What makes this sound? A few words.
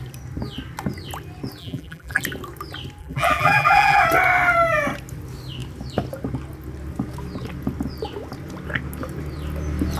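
turtles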